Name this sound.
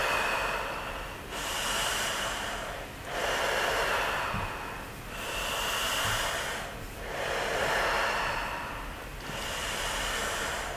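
breathing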